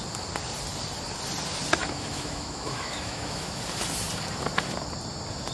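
Steady high-pitched insect chorus, like crickets or cicadas in the woods, holding two even tones. A few sharp clicks or snaps cut through it, the loudest about two seconds in.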